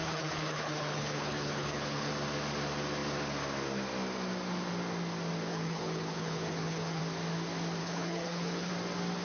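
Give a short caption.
Airboat engine and propeller running steadily.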